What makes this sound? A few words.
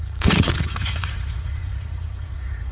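gunshot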